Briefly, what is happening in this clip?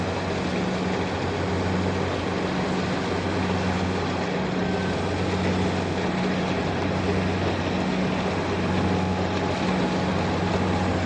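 Diesel farm tractor engine running under load while driving through a flooded paddy.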